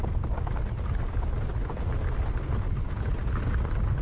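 Mountain bike rolling fast downhill on a dirt trail: heavy wind rumble on the handlebar camera's microphone, with tyre noise and short rattles and clicks from the bike over the bumps.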